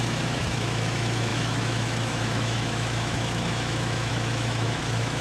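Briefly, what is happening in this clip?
A Craftsman 29-inch two-stage snowblower's 9 hp Tecumseh Snow King single-cylinder engine running steadily at an even level, without surging, now that its carburetor's clogged pilot jet has been cleared.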